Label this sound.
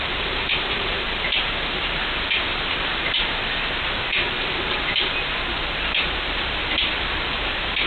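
grandfather clock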